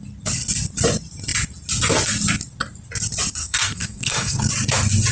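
Shiny gift wrapping crinkling and tearing as it is pulled open by hand, in irregular crackly bursts.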